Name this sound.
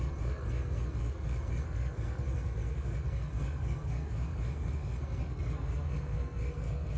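truck engine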